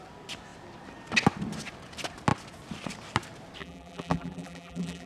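A basketball dribbled on a concrete court: a series of sharp bounces at an uneven pace, about one every half-second to a second.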